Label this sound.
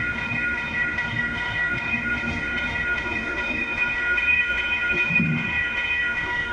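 crossing bell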